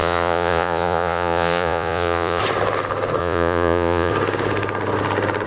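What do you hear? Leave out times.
Twin-turbine Aérospatiale AS 332 Super Puma helicopter flying away after take-off.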